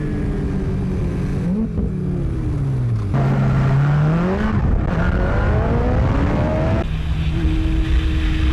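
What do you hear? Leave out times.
Sport motorcycle engines revving hard at speed, the pitch climbing and dropping with throttle and gear changes, over heavy wind rush on a helmet-mounted camera. The sound changes abruptly several times as the clips switch.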